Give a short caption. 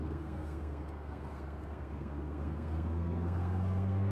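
Alfa Romeo 164's engine heard from inside the cabin on a fast lap, the note climbing as it pulls and falling back at gear changes.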